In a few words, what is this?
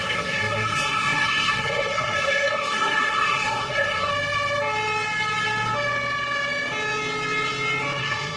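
fire engine siren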